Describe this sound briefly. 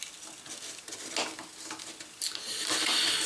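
A micro servo being pushed and worked into its slot in a 3D-printed plastic robot body: plastic rubbing and scraping with a few sharp clicks.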